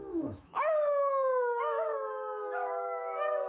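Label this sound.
dog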